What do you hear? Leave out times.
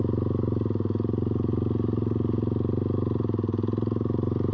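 Small ATV engine running at a steady speed.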